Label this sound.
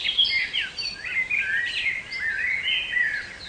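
birds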